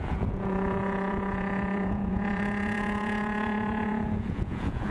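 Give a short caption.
Audi S4's supercharged V6 with an AWE Touring exhaust, heard from inside the cabin while driven hard on track.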